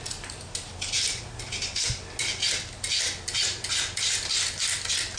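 Flat vegetable peeler shaving thin slices off a fennel bulb, with rasping strokes about twice a second.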